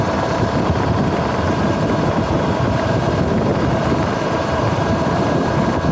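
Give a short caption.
Sur-Ron X electric dirt bike's motor and drivetrain whining steadily at cruising speed, over wind and road noise.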